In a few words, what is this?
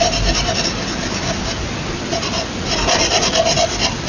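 pencil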